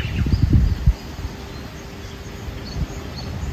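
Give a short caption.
Wind rumbling on the microphone in gusts, with a few short, high bird calls, about five, heard now and then over a pond.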